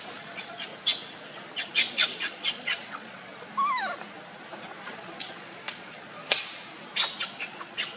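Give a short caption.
Animal calls: short, high squeaks and chirps in quick clusters.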